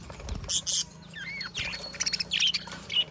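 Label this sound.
budgerigar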